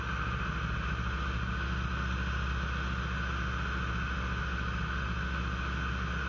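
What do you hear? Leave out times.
Nanchang CJ-6A's nine-cylinder radial engine and propeller droning steadily, heard inside the cockpit in flight.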